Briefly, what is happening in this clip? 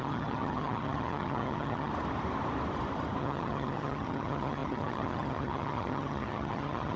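Steady engine and tyre noise heard inside a moving city bus driving through a road tunnel.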